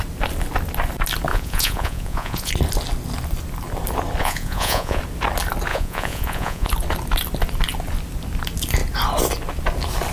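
Close-miked eating sounds: chewing a mouthful of mutton kabsa rice and meat, with many short wet mouth clicks over a steady low hum.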